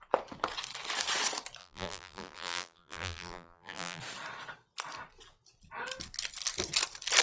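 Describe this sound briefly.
Hands tearing open a trading-card box and its wrapped card packs: irregular bursts of ripping and crinkling wrapper.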